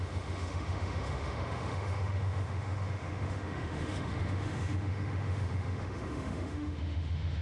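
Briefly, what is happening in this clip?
General Electric Dash 8 diesel freight locomotives at work.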